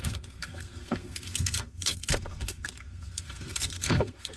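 Electrical tape being peeled off a bundle of wires in irregular crackling rips, with the loose wire ends and crimp connectors rustling and clicking against each other; one louder crackle comes near the end.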